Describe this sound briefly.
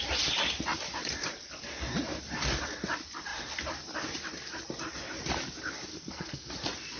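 Dogs on a steep dirt trail.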